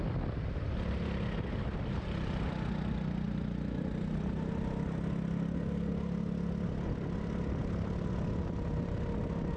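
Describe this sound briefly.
Sodi kart's engine running under load on a lap, heard from on board, its pitch rising and falling as it speeds up and slows through the corners.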